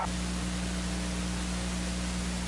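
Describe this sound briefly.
Steady hiss with a low electrical hum underneath, the noise floor of an old video recording.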